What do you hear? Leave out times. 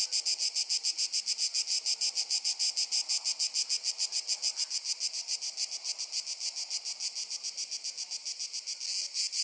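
Dense chorus of summer insects: a loud, high-pitched drone that pulses rapidly and evenly without a break.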